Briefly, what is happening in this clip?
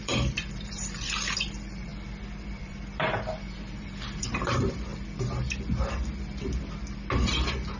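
Wooden spoon knocking and scraping against the side of a metal pot as tomato sauce is stirred.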